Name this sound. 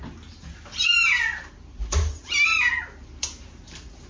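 kitten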